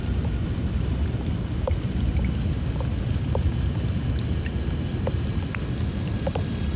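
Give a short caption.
Steady rain falling on a flooded street gutter and wet pavement, with scattered individual drops splashing sharply close by.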